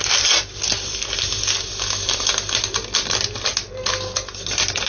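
Small paper sachet of vanilla sugar crinkling and rustling as it is handled and tipped out over a bowl, a dense run of crackles with a louder patch about half a second in.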